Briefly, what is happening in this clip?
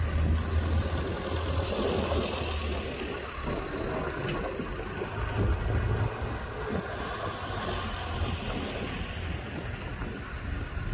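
A line of farm tractors driving slowly past, their diesel engines running with a steady low rumble.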